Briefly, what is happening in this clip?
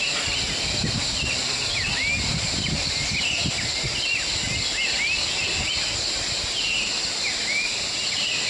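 Outdoor daytime ambience: many small birds chirping and a steady high-pitched insect drone, with a few brief low rumbles.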